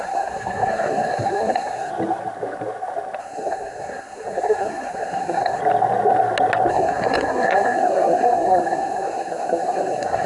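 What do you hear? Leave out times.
Scuba diver's regulator exhaust bubbling underwater, heard through an action camera's waterproof housing.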